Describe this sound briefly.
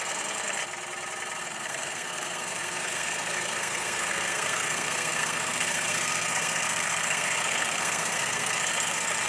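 Scratch-built brass 'Minnie'-type live steam model traction engine running under steam on the bench, a steady mechanical running sound of its engine and gearing.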